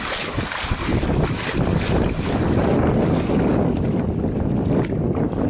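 Shallow water splashing and sloshing as a German shepherd paws and digs at the bottom, with wind buffeting the microphone.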